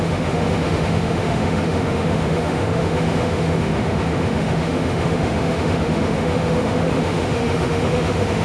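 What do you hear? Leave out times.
Stationary engine driving a homemade band sawmill, running steadily.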